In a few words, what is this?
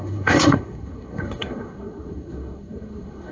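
boiler door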